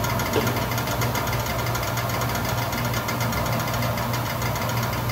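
Eggs frying in a stainless steel skillet: a faint, steady sizzle over a steady low hum, with one small tick about half a second in.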